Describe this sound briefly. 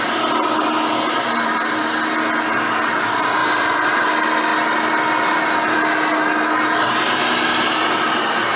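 Hoover Elite 600 upright vacuum with a 6-amp motor and nine-blade fan, running steadily on carpet as a constant motor hum and whine, with a few faint ticks along the way.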